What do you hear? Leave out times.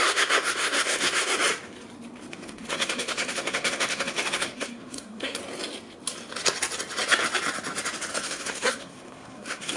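A metal drawer-pull plate being sanded by hand with a strip of sandpaper: rapid back-and-forth rasping strokes in bursts, with short pauses between them.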